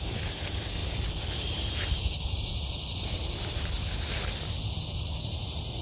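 Steady high-pitched buzzing of insects, such as crickets, in tall summer grass, over a low rumble with a few faint ticks.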